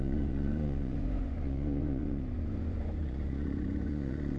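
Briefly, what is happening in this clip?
BMW GS adventure motorcycle's boxer-twin engine running steadily on a dirt track.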